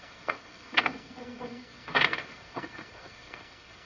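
A few faint, scattered knocks and clicks, with a brief faint hum about one and a half seconds in.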